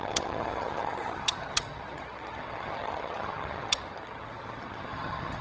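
Handling of the electric dirt bike's wiring connectors and front-end parts: five short, sharp clicks, two of them in quick succession, over a steady low hiss.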